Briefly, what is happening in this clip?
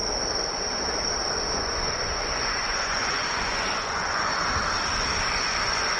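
Airbus A350's Rolls-Royce Trent XWB engines at takeoff power, a steady jet roar through the takeoff roll and lift-off, with insects chirping in a steady high tone behind.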